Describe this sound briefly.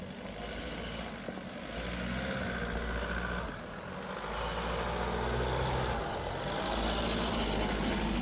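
Off-road SUV engines running at low speed as the vehicles crawl along a rough dirt track, with a few sharp knocks.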